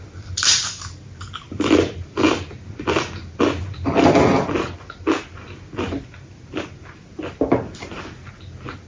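A wavy Pringles chip bitten with a sharp crunch about half a second in, then chewed with a run of crunches that grow softer and sparser toward the end.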